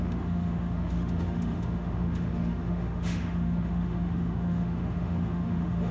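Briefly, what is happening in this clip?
Puyuma Express TEMU2000 tilting train.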